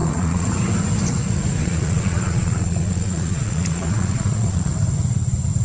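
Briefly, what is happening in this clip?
A motor vehicle engine running nearby.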